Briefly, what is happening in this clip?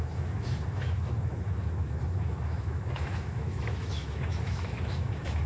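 Hushed indoor bowls-arena ambience while a bowl runs up a portable carpet rink: a steady low hum with a few small, faint clicks.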